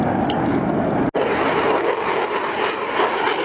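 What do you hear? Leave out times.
Loud, continuous jet noise of an F-35A fighter's single Pratt & Whitney F135 turbofan as it flies past and away, with slowly sweeping tones running through the noise.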